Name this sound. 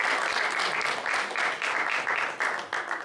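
applause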